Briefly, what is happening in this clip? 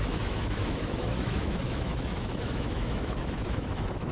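Steady wind rushing over the microphone of a moving BMW R nineT motorcycle, with the bike's engine and road noise underneath.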